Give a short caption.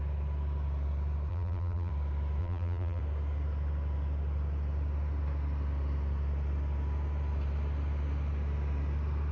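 Komatsu D60P bulldozer's diesel engine running steadily, a deep, even drone with a thin whine above it.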